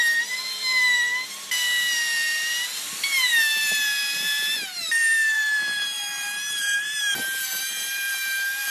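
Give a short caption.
Handheld electric power tool running on wood, its motor whining at a high pitch that sags and recovers again and again as the load on the cutter changes.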